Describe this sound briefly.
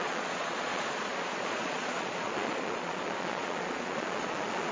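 Heavy sea swell breaking over shoreline rocks: a continuous, steady rush of surf with no separate crashes standing out.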